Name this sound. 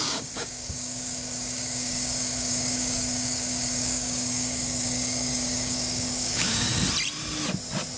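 drill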